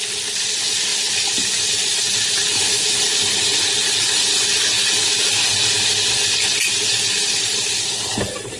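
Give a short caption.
Battered salt cod frying in hot oil under the stainless-steel lid of a frying pan.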